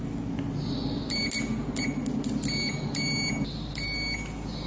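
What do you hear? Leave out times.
Aneng SZ303 multimeter's continuity buzzer giving about eight short, high beeps at uneven intervals. Each beep signals continuity as the test probe tips touch.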